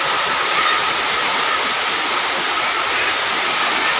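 Muddy flash-flood water rushing fast past a house: a steady, loud rushing noise.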